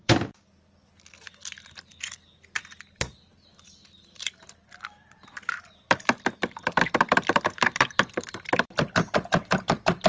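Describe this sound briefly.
Meat cleaver striking beef on a wooden tree-trunk chopping block, pounding the slices flat.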